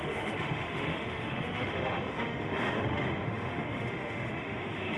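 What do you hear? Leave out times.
CSX freight train rolling past: a steady rumble of wheels on rail, with scattered sharper clicks.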